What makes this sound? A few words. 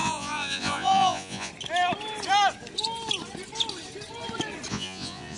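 basketball game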